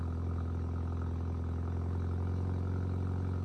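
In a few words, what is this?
car exhaust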